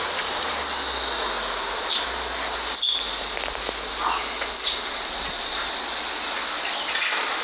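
Steady high-pitched insect drone with a few short, sharp chirps on top, the loudest about three seconds in.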